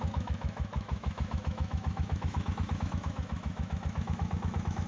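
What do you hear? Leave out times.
Single-cylinder diesel engine of a soil-laden three-wheeled công nông farm truck chugging in an even, rapid rhythm as it drives.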